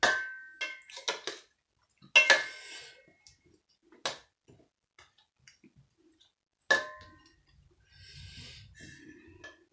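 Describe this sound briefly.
Metal spoon and fork clinking and scraping against a stainless steel serving tray during eating, in many short clicks with a few brief ringing clinks.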